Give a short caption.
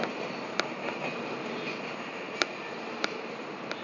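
Norfolk Southern double-stack intermodal freight train rolling past: a steady rumble of wheels on rail, broken by sharp, irregularly spaced clicks.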